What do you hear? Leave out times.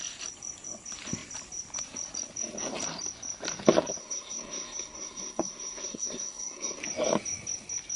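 Crickets chirping in a steady, rapid pulsing rhythm, with scattered rustles and knocks from handling nearby.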